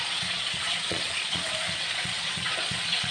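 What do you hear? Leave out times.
Catla fish pieces frying in hot mustard oil in an iron kadhai over a high flame: a steady sizzle full of small crackles and pops.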